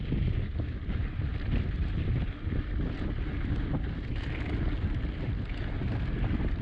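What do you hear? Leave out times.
Steady, loud wind buffeting on a handlebar-mounted camera microphone from a mountain bike ridden fast, mixed with the rumble of tyres rolling over a gravel forest road.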